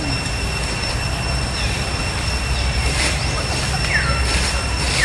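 Outdoor ambience: a steady low rumble under a faint, constant high tone, with two short calls that fall in pitch about three and a half and four and a half seconds in.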